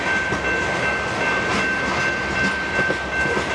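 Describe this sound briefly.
A BNSF coal train's hopper cars rolling steadily past, wheels running on the rails, with a steady high-pitched ringing tone throughout.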